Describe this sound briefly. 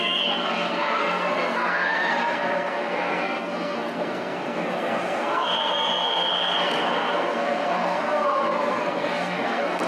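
Voices calling out across a large indoor sports hall, with several high held shouts.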